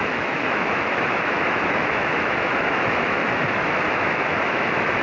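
Steady hiss of shortwave band noise from a ham radio receiver tuned to single sideband, with no reply readable above it: the called station is under the noise level.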